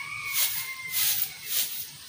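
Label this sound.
broom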